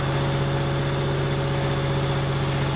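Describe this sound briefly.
1930 Atlas Diesel type C2DKV monoblock compressor running steadily just after starting, its speed wavering a little.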